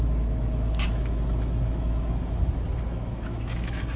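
Electric pet clippers running with a steady low hum while shearing a long, matted dog coat, with a few light clicks near the end.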